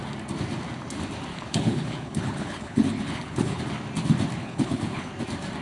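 Hoofbeats of a ridden paint horse on the sand footing of an indoor arena: a run of dull, low thuds in an uneven rhythm.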